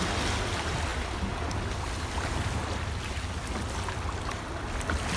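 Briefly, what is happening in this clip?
Small sea waves lapping at a rocky, shingly shore: a steady wash of water that swells gently a few times.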